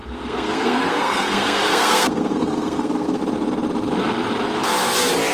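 Turbocharged V8 of a 2014 Ford Cobra Jet drag car accelerating hard, its pitch climbing in three pulls with sudden breaks about two and four and a half seconds in.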